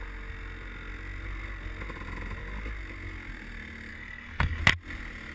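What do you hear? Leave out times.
Engine of an off-road trail bike running and revving up and down as it is ridden, heard from a helmet-mounted camera. Several sharp knocks break through.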